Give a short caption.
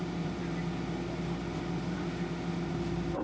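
A steady hum from the pot steaming on the electric stove.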